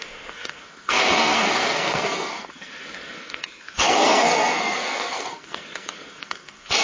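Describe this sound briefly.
A man inflating an inflatable sleeping pad by mouth.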